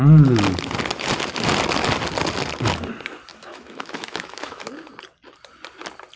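A short hummed vocal sound, then the foil-lined Zapp's potato chip bag crinkling and rustling as it is handled. The crinkling thins out after about five seconds.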